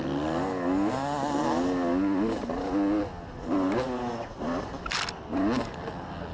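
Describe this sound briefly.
Honda motocross bike's engine revving up and down over and over as it accelerates and shifts gear through the corners and straights of a dirt track.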